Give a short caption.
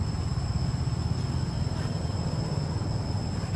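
Insects droning steadily in two unbroken high-pitched tones over a low steady rumble, with a few faint clicks.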